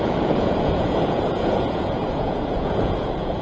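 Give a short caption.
Ocean surf washing against a rock ledge.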